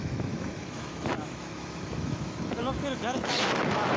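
Riding noise from a moving motorcycle: engine and wind rushing over the microphone. It is quieter at first, with a sharp knock about a second in, and the wind noise swells loud near the end.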